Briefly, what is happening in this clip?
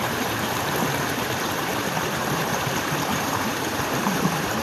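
Steady rush of a stream pouring over small waterfall cascades into rock pools.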